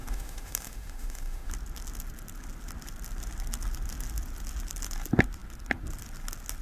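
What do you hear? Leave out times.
Downhill run on snow at about 15 to 18 mph, picked up by a body-worn action camera.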